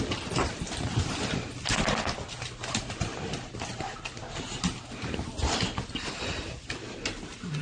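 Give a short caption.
A dog up close to the microphone, sniffing and snuffling in short puffs, with scattered clicks and small noises.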